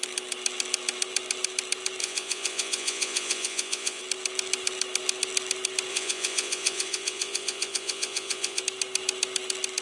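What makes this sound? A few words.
film projector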